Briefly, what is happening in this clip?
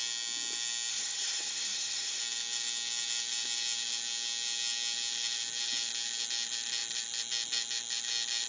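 Electric tattoo machine buzzing steadily on skin.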